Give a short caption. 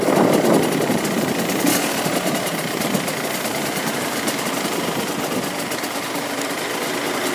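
Yamaha DT200 single-cylinder two-stroke engine.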